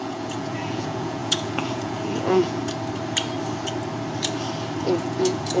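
Close-up chewing of a bite of sausage and bacon sandwich: scattered wet mouth clicks and smacks, with a couple of brief hummed vocal sounds, over a steady low room hum.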